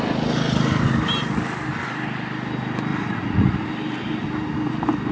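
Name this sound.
engine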